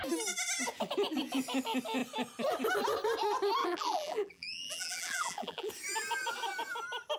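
A baby laughing in repeated bursts, alternating with a young goat bleating.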